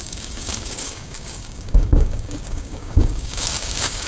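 Plastic shrink wrap crinkling as it is pulled off a cardboard board-game box, with a few sharp knocks as the box is handled: two close together about halfway through and one more about three seconds in.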